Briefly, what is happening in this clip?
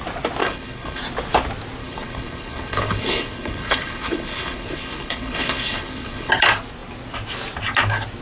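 Wooden chopsticks and plastic lunch-box trays being handled at a table: scattered light clicks and rustles.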